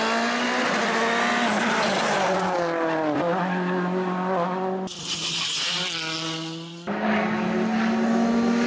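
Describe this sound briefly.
Turbocharged four-cylinder World Rally cars at full speed on tarmac, one after another: engines revving up and dropping sharply through gear changes as each car brakes into and accelerates out of corners. Tyres squeal at times.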